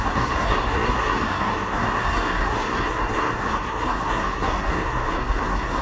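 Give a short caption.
Freight cars of a long mixed train, covered hoppers and tank cars, rolling past close by: a steady rumble of steel wheels on the rails.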